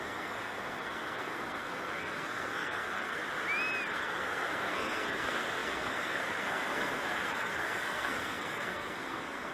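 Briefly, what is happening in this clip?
Pacific Ocean surf washing onto the beach.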